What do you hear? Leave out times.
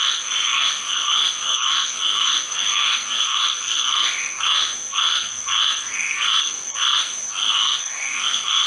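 Chorus of frogs calling.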